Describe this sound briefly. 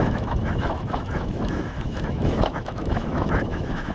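Downhill mountain bike, a YT Tues, being ridden fast over a rough, loose dirt track: constant rattling and clattering from the chain, suspension and tyres over holes and bumps, with wind rushing on the microphone.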